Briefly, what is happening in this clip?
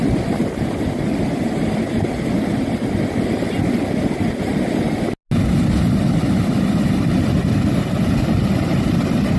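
Floodwater pouring over a low concrete weir.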